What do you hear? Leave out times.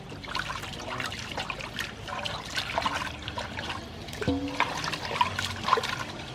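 Water sloshing and splashing in a metal basin as a whole raw chicken is rubbed and turned by hand.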